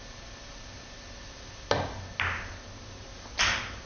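Pool cue tip striking the cue ball, then the cue ball clicking into the object ball half a second later, with a third, sharper ball click just over a second after that.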